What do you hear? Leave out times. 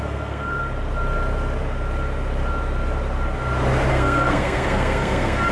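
Rollback truck's Cummins L10 diesel engine running as the truck backs up.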